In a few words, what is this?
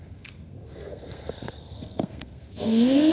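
humming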